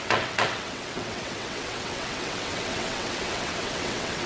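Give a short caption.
Hammer blows on wooden roof boards.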